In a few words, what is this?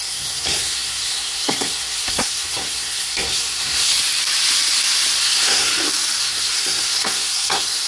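frying food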